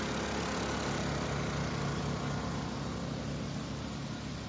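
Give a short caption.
A small engine running steadily at an even speed, with a constant low hum.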